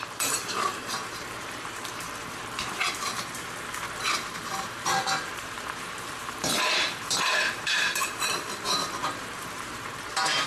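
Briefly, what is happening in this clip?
Metal spoon scraping and clinking against a wok while scooping food out, over a steady sizzle of simmering gravy.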